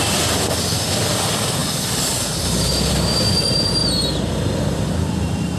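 Road traffic noise with a high-pitched squeal held for about two seconds, dropping in pitch as it stops: a vehicle's brakes squealing.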